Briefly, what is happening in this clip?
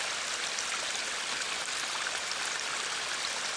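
Small spring-fed brook trickling and splashing steadily down a slope.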